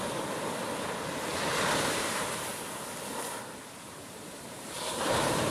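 Ocean surf breaking on the shore. One wave crashes about two seconds in, the wash eases off a little, and the next wave breaks loudly about five seconds in.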